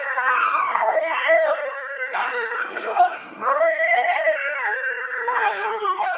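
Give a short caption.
A man and two dogs howling together.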